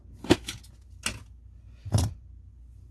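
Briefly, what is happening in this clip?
Plastic glove box of a 2014 GMC Sierra being worked out of the dashboard: an irregular run of clicks, knocks and rattles.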